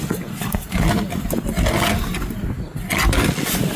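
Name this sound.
shovel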